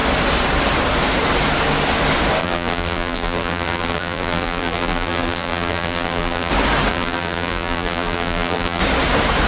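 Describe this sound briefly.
Heavy rain falling steadily, a dense even hiss with a few sharper drop ticks now and then.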